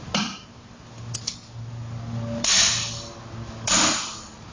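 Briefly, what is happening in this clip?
Handling of a vacuum filter unit and its clip-on lid: a scattered series of sharp plastic and metal clicks and knocks as the lid and its clips are worked and the unit is refitted.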